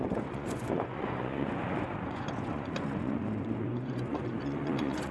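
Slow city traffic heard from a bicycle: car engines running close by, with an engine drone that swells in the middle, and a few sharp clicks about half a second in.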